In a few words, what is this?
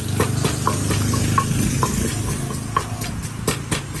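mortar and pestle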